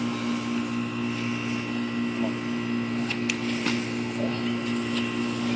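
A steady hum made of several fixed tones, with a couple of faint clicks about three and a half seconds in.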